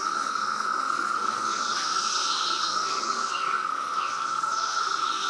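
Chorus of periodical cicadas: a steady, unbroken high drone from many insects calling together in the trees.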